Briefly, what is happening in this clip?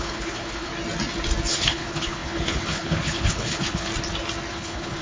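Computer keyboard being typed on: quick, irregular key clicks over a steady electrical hum.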